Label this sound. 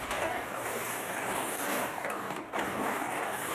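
paper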